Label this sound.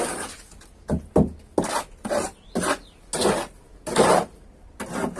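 trowel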